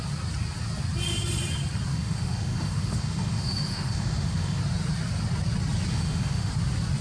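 Steady low rumble, with a brief high-pitched sound about a second in and a short thin whistle near four seconds.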